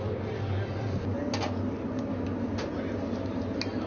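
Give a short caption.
Background chatter of a crowd in a kitchen over a steady low hum, with a few clinks.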